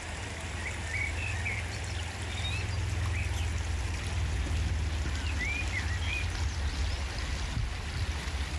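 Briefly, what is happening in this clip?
Wild songbirds singing in short, scattered chirps over a steady background hiss.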